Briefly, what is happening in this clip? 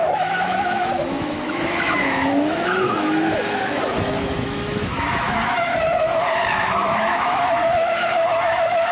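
Tyres squealing in a long, wavering screech as a Mitsubishi Express van drifts, heard from inside the cabin.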